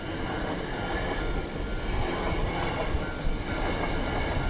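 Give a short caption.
Hankyu 9000 series electric train passing a level crossing.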